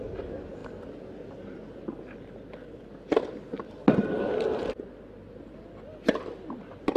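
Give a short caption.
A grass-court tennis rally.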